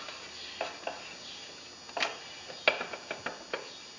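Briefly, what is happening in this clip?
Metal parts clinking and tapping as a lawnmower blade, its bolt and the blade adapter are taken off and handled.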